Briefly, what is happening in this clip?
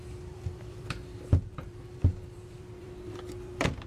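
Fiberglass in-floor ski storage hatch on a deck boat being opened by hand.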